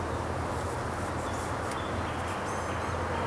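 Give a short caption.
Outdoor ambience: a steady hiss of background noise over a low hum, with a few faint, brief high bird chirps.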